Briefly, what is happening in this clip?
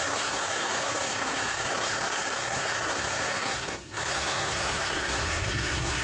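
Handheld cordless power saw cutting through a mango tree branch.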